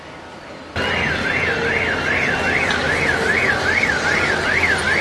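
A siren sweeping rapidly up and down in pitch, about two and a half sweeps a second, over loud street noise; it cuts in suddenly a little over half a second in.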